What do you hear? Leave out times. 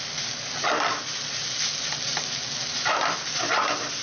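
Fried rice sizzling in a nonstick frying pan over a steady hiss.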